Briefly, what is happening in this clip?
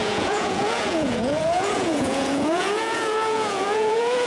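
Kart cross buggies' high-revving 600cc motorcycle engines, revving up to about 16,000 rpm and shifting, the pitch climbing and dropping again and again over several passes.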